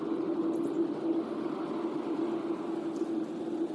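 Outdoor background with a steady, unchanging hum held on one pitch over an even low hiss.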